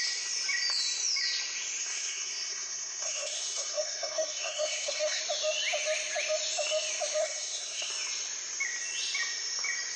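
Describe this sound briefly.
Forest ambience: a steady high insect drone with many birds calling over it, in repeated short chirps and quick falling whistles.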